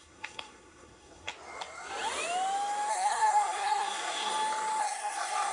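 A few clicks as the MOOSOO K17 cordless stick vacuum is handled, then about one and a half seconds in its motor spins up, with a rising whine that settles into a steady high-pitched hum on the low power setting.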